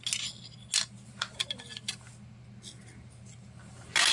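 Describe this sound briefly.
Small clicks and clinks of a die-cast metal toy cap gun frame and a screwdriver being handled on a workbench.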